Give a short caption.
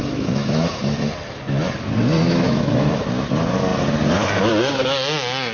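Off-road dirt bike engine revving hard under load as it climbs a steep muddy slope.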